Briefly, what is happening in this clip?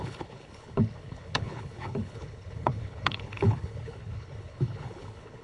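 Water running in a steady rushing stream.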